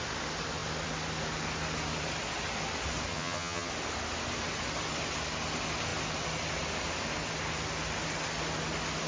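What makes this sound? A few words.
background noise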